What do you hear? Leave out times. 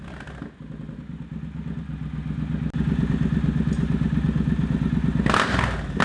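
Triumph Bonneville Speedmaster's 1200 cc parallel-twin engine being revved hard while stationary, through a Zard slip-on exhaust with its silencer insert removed on a 2-into-2 U-pipe: very loud.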